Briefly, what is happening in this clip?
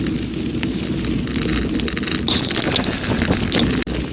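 Mountain bike rolling over a gravel dirt track, heard from a camera mounted on the bike: steady tyre crunch and rattling, with wind on the microphone.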